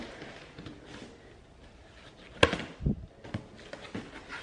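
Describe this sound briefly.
Cardboard boxes being handled and opened: flaps pulled back and lids lifted, with short scraping rustles and several sharp knocks.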